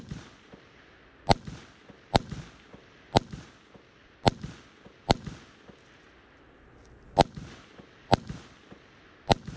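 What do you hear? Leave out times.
Steady aimed semi-automatic fire from an LMT AR-15 rifle.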